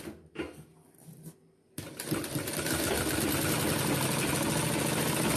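Sewing machine stitching a folded sleeve hem. It pauses for about two seconds with only faint handling sounds, then starts abruptly and runs steadily.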